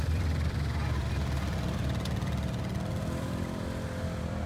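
Off-road vehicle engines (ATV and side-by-side UTVs) running close by with a steady low hum. A higher engine note joins about three seconds in, and there is a single click about two seconds in.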